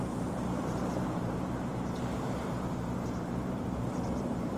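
Fishing boat engine running with a steady low drone while the boat tows its seine net, over wind and choppy water.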